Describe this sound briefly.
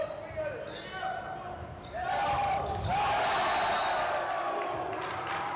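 Volleyball rally in a gymnasium with echo: sharp smacks of the ball being hit and players shouting.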